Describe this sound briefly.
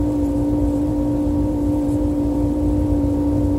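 A steady, unchanging hum with a faint low rumble underneath.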